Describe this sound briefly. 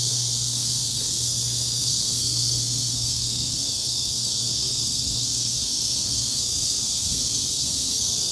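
Chorus of cicadas in summer trees.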